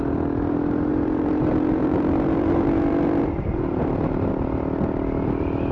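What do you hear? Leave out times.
Custom-built motorcycle engine running steadily while riding, with wind and road noise.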